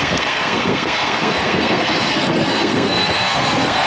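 Jet airliner engine noise, a steady rumble that holds at one level throughout.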